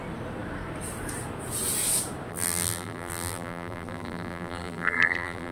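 A parrot gives two short, harsh squawks near the end, a little under a second apart. Before them come several brief bursts of high, hissy rustling.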